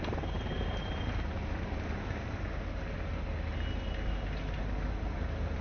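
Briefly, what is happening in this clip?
Railway platform ambience beside a standing passenger train: a steady low rumble with faint footsteps.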